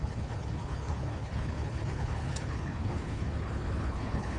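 Semi truck's diesel engine and drivetrain running with a steady low rumble.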